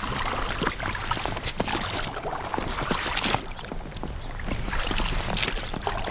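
Oars of a small inflatable raft rowing through lake water: repeated splashes and swishes of the blades, with wind rumbling on the microphone.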